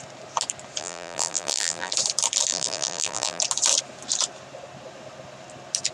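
A sheet of gold foil word stickers crackling and rustling in the hands as a small 'joy' sticker is peeled off its backing. It is a run of quick, crisp crackles that stops a little after four seconds in.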